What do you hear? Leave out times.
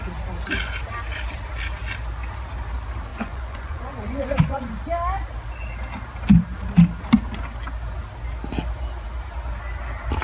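Scattered knocks and clatters of hand work with bricks and buckets on a grave's masonry.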